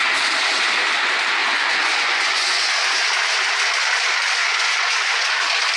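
Roofing-sheet roll forming machine running, a steel sheet feeding through its rows of forming rollers: a steady, loud mechanical noise, its low rumble thinning out about halfway through.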